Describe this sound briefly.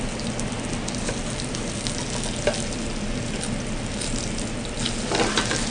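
Breaded haddock fillet frying in drawn butter in a hot sauté pan: a steady sizzle. A couple of brief clicks and scrapes come from a spatula turning the fillet.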